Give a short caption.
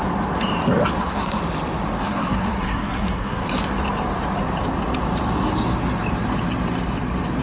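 A man chewing food, with faint clicks of a plastic fork in a plastic salad container, over a steady low hum in a car cabin.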